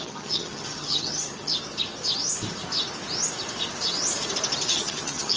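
A bird calling over and over in short, high chirps that sweep up and down in pitch, about two a second, over a steady outdoor hiss. A single soft knock comes about halfway through.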